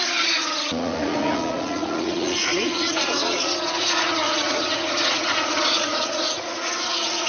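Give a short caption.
Moto2 racing motorcycles with Triumph 765 cc three-cylinder engines running at high revs, several at once, their pitches rising and falling as they pass and shift gears.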